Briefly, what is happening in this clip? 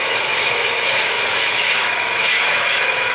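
A 3/4-inch spindle gouge cutting a wooden pen blank spinning on a wood lathe at about 1300 RPM, rounding it down: a continuous rasping hiss of wood being shaved, swelling and easing as the cut moves along the blank.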